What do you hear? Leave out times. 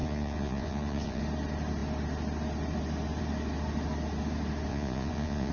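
Steady mechanical hum of a diesel-hauled passenger train standing still while held at a signal, its idling equipment running with no change in pitch or level.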